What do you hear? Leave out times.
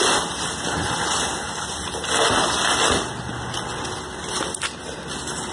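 Shredded paper and crumpled wrapper packing rustling and crackling as hands dig through a cardboard box, in irregular spurts with a few sharper crackles.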